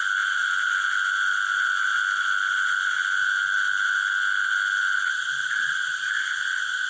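Dense night chorus of calling insects and frogs: a steady, unbroken high trilling.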